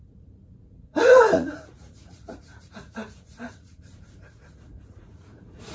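A man's loud, short pained cry about a second in as he pulls his sore right hamstring toward his chest, followed by a few short faint grunts and a breathy exhale near the end. The pain is from a hamstring in no state to run.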